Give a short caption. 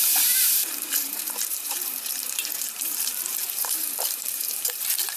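Food frying in a pan.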